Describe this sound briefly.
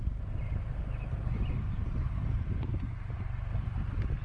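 Motorcycle engine running steadily at low speed on a rough dirt track.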